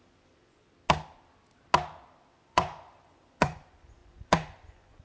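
Collins hatchet splitting firewood into small pieces: seven sharp chopping strikes into the wood, evenly spaced a little under a second apart.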